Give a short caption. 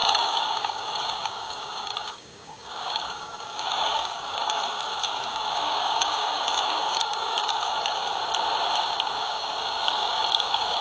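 2021 Tesla Model Y's electric power steering rack, heard through a clip-on contact pickup on its housing.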